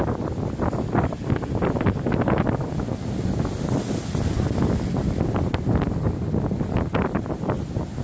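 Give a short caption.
Storm wind buffeting the microphone over rough sea surf breaking against breakwater rocks.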